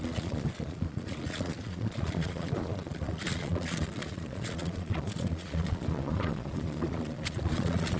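Wind buffeting the microphone in a steady low rumble, with a few brief rustles and knocks from catfish being dropped into a woven plastic sack.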